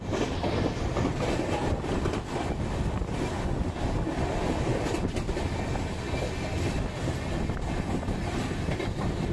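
Running noise of a passenger train at speed, heard from on board: a steady rumble of wheels on rail with clickety-clack and rushing air. The sound breaks off briefly at the very start.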